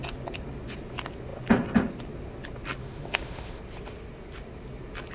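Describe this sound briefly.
Paper banknotes being handled: faint crisp rustles and small clicks scattered throughout.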